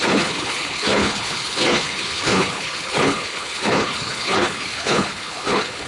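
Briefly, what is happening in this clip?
Steam locomotive pulling away.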